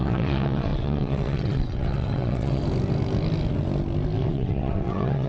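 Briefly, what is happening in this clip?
Small pit bike engines running steadily for the whole stretch, their pitch stepping up and down with the throttle, with people talking over them.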